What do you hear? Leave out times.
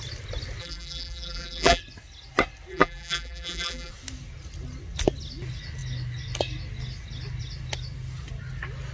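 A knife chopping onions on a wooden cutting board in quick strokes.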